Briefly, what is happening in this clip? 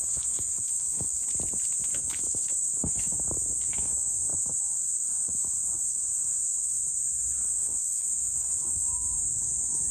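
A chorus of insects: a steady, high-pitched shrill buzz with no let-up.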